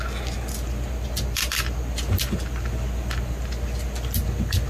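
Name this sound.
wire crate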